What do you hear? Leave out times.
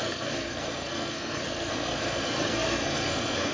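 High-speed rotary carving drill running with a steady whine as it cuts goose eggshell.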